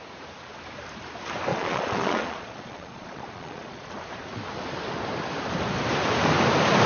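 Sea waves washing, in two swells: a short surge about one and a half seconds in and a longer one that builds to its loudest near the end.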